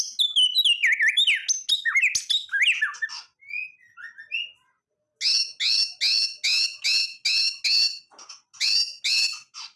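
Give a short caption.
White-rumped shama (murai batu) singing in loud, varied phrases of whistles, harsh chatter and trills, broken by short pauses.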